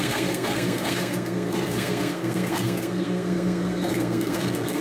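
Industrial straight-stitch sewing machine running steadily, stitching a seam around a curved fabric piece: a steady motor hum with faint ticking.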